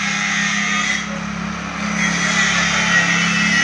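A steady low hum of an engine or motor running without change.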